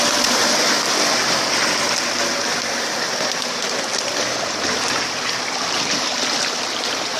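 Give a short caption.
4x4 engine running steadily on a muddy forest track.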